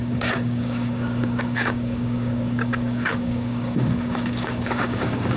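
A pocketknife blade slicing through packing tape and brown paper wrapping, with the paper crinkling and rustling in short scattered bursts. A steady low hum runs underneath.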